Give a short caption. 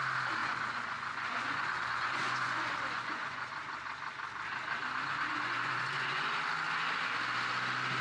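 International Transtar's Detroit Diesel two-stroke engine running under light throttle, its pitch swelling and easing off several times as the truck reverses down a low-loader trailer ramp.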